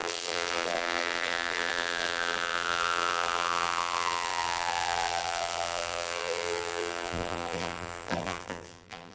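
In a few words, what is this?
grinder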